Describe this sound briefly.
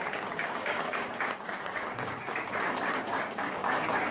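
Audience clapping: many hands making a dense, continuous applause.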